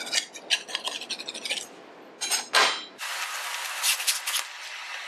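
A table knife scraping and clicking rapidly against the inside wall of a metal baking pan as it is run around the edge to loosen the loaf, then a few scattered knocks as the hot pan is handled with oven mitts.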